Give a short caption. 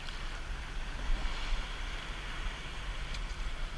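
Shallow sea surf rushing steadily over rocks, with a low rumble of wind against the microphone.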